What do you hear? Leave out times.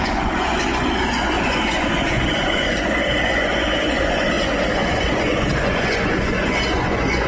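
New Holland vineyard tractor's diesel engine running steadily while the mounted Clemens cultivator and under-vine hoe work through the soil, with scattered light clicks over the engine noise.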